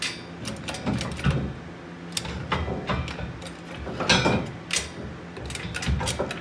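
Steel trailer hitch being wiggled into place against a pickup's frame rails: irregular metal clicks, knocks and scrapes, the loudest about four and a half seconds in.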